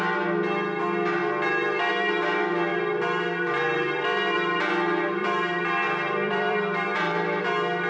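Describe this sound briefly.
Swinging church bells ringing together, recorded close up inside the bell tower. Their strokes fall in an uneven, overlapping pattern over a steady, ringing hum.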